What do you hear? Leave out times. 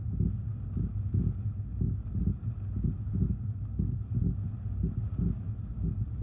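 Gusty storm wind buffeting the microphone in a continuous, rapidly fluttering low rumble.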